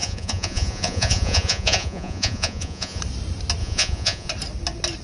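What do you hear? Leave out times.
Metal spatula chopping and scraping food on a flat street-food griddle (tawa).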